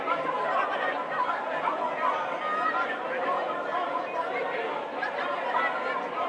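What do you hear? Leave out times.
A congregation praying aloud all at once: many overlapping voices in a steady babble, with no single voice standing out.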